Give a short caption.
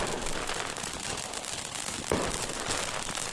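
Ground fountain firework spraying sparks: a continuous crackling hiss.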